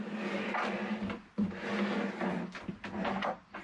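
Motorhome dinette table's extension leaf being slid and folded back into place: board rubbing and scraping, with several knocks.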